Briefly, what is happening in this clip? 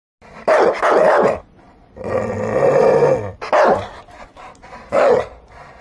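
Dog barking.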